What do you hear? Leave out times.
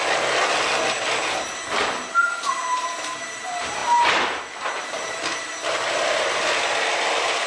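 Electric hand mixer running steadily as it beats pancake batter in a bowl, with a few sharp knocks.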